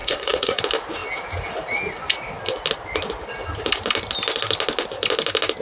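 Rotring mechanical pencil lead scratching on Bristol board in runs of quick, short strokes with brief pauses between them.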